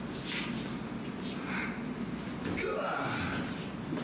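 Men's voices in a room, an indistinct exclamation or laugh about three seconds in, with brief rustles of clothing as arms move and hands meet.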